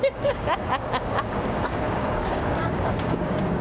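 Steady outdoor street-traffic noise, with voices and short laughs over it in the first second or so and a low hum growing stronger in the second half.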